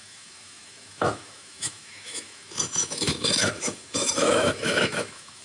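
Kitchen knife slicing fresh mozzarella on a countertop: a sharp tap of the blade on the counter about half a second in, another a little later. Then a run of short clicking, scraping cutting and handling sounds for about two and a half seconds, all quiet.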